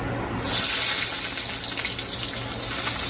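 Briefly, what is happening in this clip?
Onion chunks tipped into hot sesame and vegetable oil in a wok, sizzling loudly.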